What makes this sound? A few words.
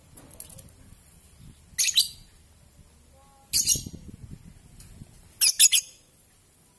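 lovebird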